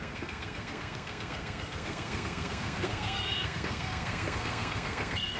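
Road traffic noise, a steady rumble and hiss that grows louder about halfway through as vehicles pass. Two short high beeps sound, one about three seconds in and one near the end.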